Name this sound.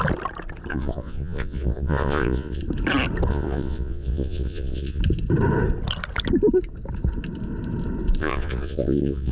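water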